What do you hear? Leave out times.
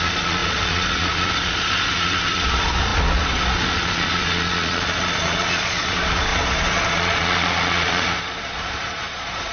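Vertical band saw mill running, its blade cutting through soft, light pulai wood with a loud steady hiss over the machine's hum.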